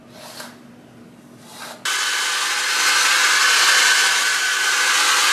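Handheld hair dryer blowing, a steady rush of air with a thin whine in it; it switches on suddenly about one and a half seconds in and cuts off abruptly about a second before the end.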